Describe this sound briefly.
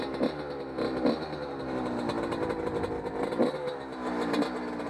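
1997 Yamaha YZ125 single-cylinder 125cc two-stroke engine, with a freshly rebuilt top end, being ridden on light throttle while still being broken in. Its pitch rises and falls through the gears.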